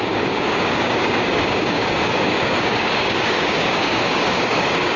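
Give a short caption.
Steady wash of ocean surf on the beach.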